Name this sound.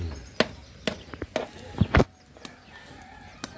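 rooster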